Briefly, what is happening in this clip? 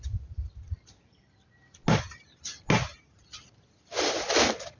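Machete blade chopping into a slender woody tree stem.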